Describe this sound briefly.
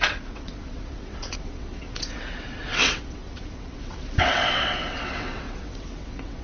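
Low steady hum with a few faint clicks and two short breath-like noises near a desk microphone.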